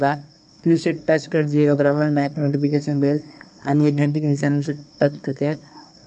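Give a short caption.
A man speaking Hindi in phrases with short pauses, over a steady high-pitched tone that runs behind the voice throughout.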